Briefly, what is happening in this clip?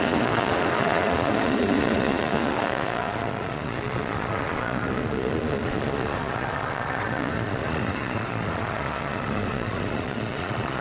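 Diesel railcar train (JR Central KiHa-series DMU) moving away: wheels clattering over rail joints and running noise that slowly fade.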